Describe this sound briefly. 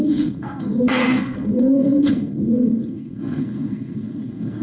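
A bird cooing.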